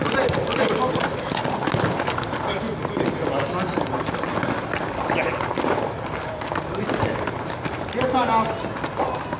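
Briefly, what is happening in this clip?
Soccer players calling and shouting to each other during play, mixed with sharp knocks of the ball being kicked and striking the court, and running footsteps.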